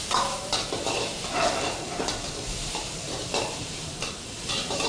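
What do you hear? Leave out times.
Green capsicum strips, onion and garlic sizzling in hot oil in a wok as they are stir-fried. Irregular scrapes and clacks of the stirring utensil against the pan sound over the steady sizzle.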